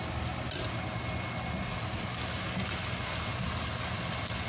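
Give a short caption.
Onions sizzling in hot oil in a nonstick pot over raised heat, frying until they turn reddish-brown. They are stirred now and then, with a few sharp knocks of the spatula against the pot.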